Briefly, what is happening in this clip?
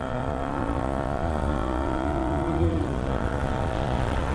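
Yamaha R15 V4's single-cylinder engine pulling away under acceleration.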